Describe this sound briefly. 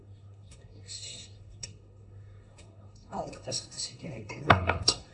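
Metal spoon clinking and scraping in a small ceramic cup while salt is scooped into a plastic mixing bowl: a scatter of light clicks.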